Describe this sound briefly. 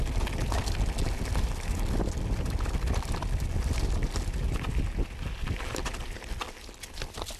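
Wind buffeting the microphone over the crunch and rattle of a 2019 Trek X-Caliber 9 29er hardtail mountain bike's tyres rolling over a gravel and dirt track, with many small clicks and knocks from stones and the bike.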